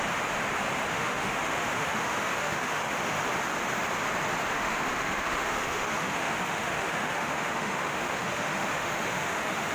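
Steady rushing of a shallow river flowing over a stony bed and small rapids.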